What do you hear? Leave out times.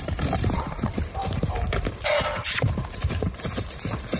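Horse's hooves cantering on packed dirt, a run of uneven thuds and knocks as the horse circles the pen.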